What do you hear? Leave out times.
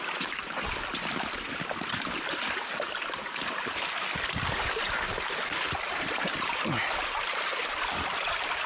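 Water trickling and running through a beaver dam that is being broken open, with scattered knocks and splashes as sticks and mud are pulled out.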